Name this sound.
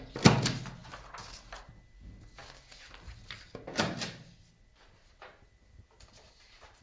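object handling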